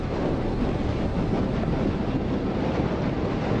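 Strong, steady wind buffeting the microphone: supercell inflow winds blowing at about 50–60 miles an hour, at severe gust level.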